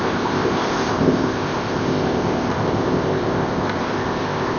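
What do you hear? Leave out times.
Sea surf: small waves breaking and washing up over the sand at the water's edge, a steady, loud rush of water.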